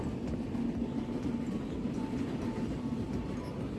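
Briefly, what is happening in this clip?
Moving passenger train running steadily along the track: a continuous, loud noise of wheels and coaches.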